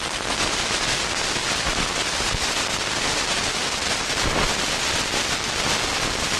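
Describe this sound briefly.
Steady hiss of an old film soundtrack with scattered clicks and pops, about half a dozen.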